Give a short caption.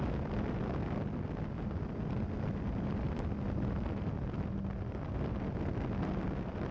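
Heavy wind rushing over the microphone on a sport motorcycle at highway speed, with the bike's engine running steadily underneath at an almost constant pitch.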